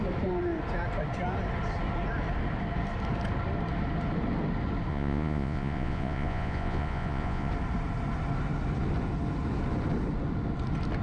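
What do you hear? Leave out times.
Wind rushing steadily over the microphone of a camera mounted on a road bike moving at racing speed.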